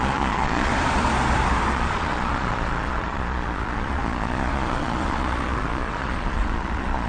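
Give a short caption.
City street traffic noise.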